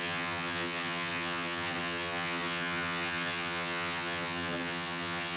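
Hard, steady rain pouring down, a dense even hiss with scattered faint patters.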